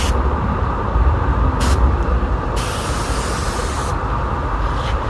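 Air spray gun hissing as it sprays coating: two brief trigger pulls, then a longer spray of about a second and a half about two and a half seconds in, and a faint short one near the end. The gun is fed from a compressor at about 40 psi, which proves too low.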